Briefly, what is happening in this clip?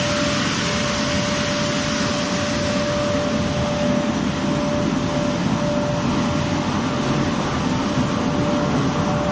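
Flour milling machinery and its air system running: a loud, steady mechanical din with air rushing, and a constant whining tone through it.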